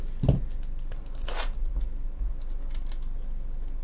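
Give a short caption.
A foil trading-card pack (2024 Bowman Chrome) is torn open by hand, its wrapper crinkling and crackling.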